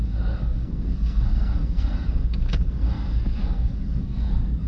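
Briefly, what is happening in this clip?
Ford F-150 pickup truck's engine running as the truck pulls away slowly, heard from inside the cab as a steady low rumble, with a few light clicks and knocks from the cab.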